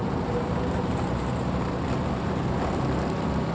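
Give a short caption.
Car driving, with steady engine and road noise.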